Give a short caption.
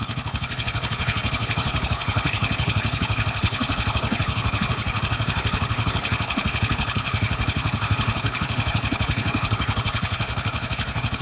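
A 301cc single-cylinder Predator gas engine, fitted to a converted 1972 Taylor-Dunn utility cart, idling steadily with rapid, even firing pulses.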